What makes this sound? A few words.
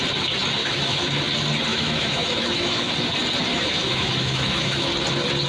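frying food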